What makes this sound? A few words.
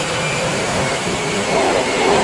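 machine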